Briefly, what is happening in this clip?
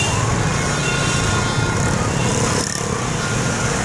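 Many motorbike horns honking at once in overlapping tones, celebratory honking in a street victory ride, over the steady running of motorbike engines and traffic.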